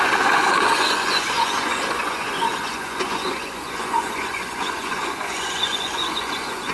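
Radio-controlled model cars running around a dirt track, with short single beeps now and then.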